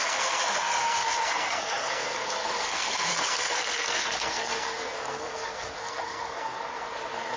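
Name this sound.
model boat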